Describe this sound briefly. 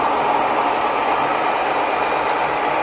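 HO scale model train running past, with several diesel locomotives working together at the head of a long freight train: a steady, even running sound with no breaks.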